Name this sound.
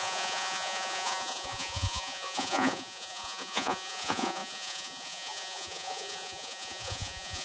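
frying food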